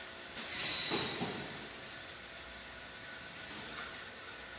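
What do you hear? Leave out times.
Alloyd rotary-table sealing machine cycling.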